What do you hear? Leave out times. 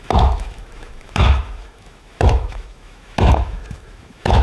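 Hatchet chopping dead, dry cedar.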